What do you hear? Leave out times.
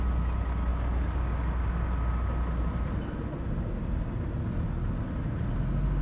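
Diesel dump truck engines.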